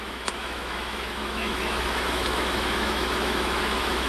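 Drag cars, a 2016 Mustang and a 2009 Cadillac CTS-V, idling at the starting line: a steady engine rumble that grows louder over the first couple of seconds and then holds. A single sharp click comes about half a second in.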